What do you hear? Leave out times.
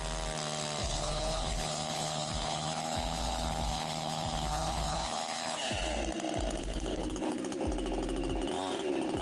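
A 62 cc two-stroke gasoline chainsaw with a 28-inch bar running at high speed, cutting through a thick log.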